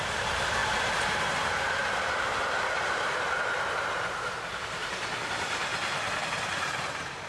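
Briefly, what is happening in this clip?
Electric-hauled freight train passing: the steady rumble and clatter of many wagon wheels on the rails.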